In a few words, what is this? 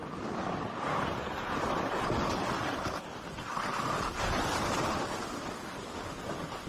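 skis on snow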